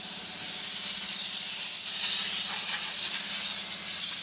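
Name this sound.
hiss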